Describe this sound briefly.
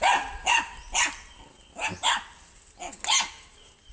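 A dog barking repeatedly.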